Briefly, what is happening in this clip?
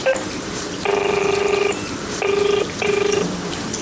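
Nokia keypad mobile phone beeping as keys are pressed: one short high pip.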